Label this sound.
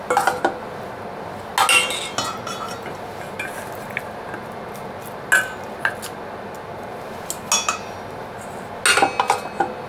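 dishes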